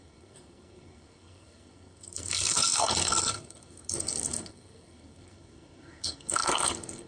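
Dal cooking water being poured into an aluminium pot of mashed dal, splashing in three pours: a longer one about two and a half seconds in, a short one at about four seconds, and another about six and a half seconds in.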